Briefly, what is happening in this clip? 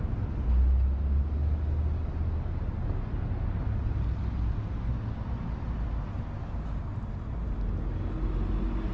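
City street traffic: a steady wash of passing vehicles.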